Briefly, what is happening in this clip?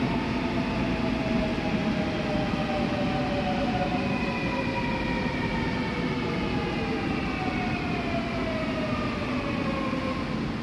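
Seoul Subway Line 4 train pulling into the platform and braking to a stop. Under a steady rumble of wheels on rail, its traction motors give a whine of several tones that falls slowly in pitch as the train slows.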